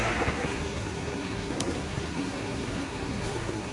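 Steady rush of floodwater pouring over a dam spillway, fading out near the end.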